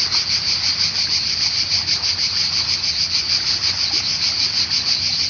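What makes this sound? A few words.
cicada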